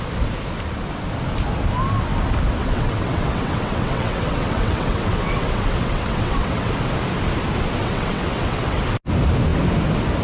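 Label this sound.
waterfall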